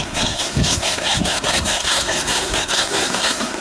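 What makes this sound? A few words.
paintbrush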